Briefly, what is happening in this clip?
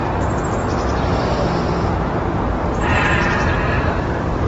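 A person breathing audibly through the nose while holding a balancing yoga pose.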